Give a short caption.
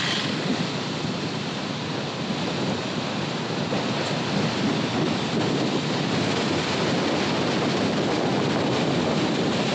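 Wind buffeting the microphone.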